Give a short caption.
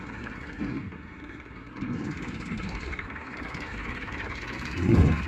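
Eicher 480 tractor's diesel engine running steadily.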